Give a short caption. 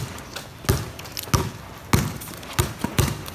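A basketball dribbled on a wet concrete court.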